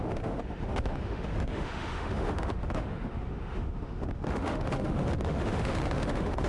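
Wind buffeting the microphone of a camera riding on a moving mountain bike, a loud steady rumbling rush. It gets denser and brighter about four seconds in.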